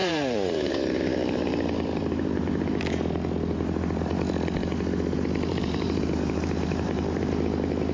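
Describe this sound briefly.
Two-stroke top-handle chainsaw cutting through sycamore limbs. It runs at full throttle through a cut.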